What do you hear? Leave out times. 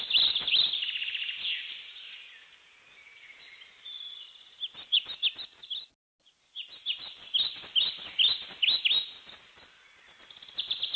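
A songbird singing quietly.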